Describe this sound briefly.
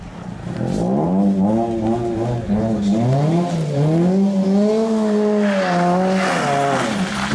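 Peugeot 206 RC rally car's four-cylinder engine revving hard, its pitch rising and falling with throttle lifts through the corners.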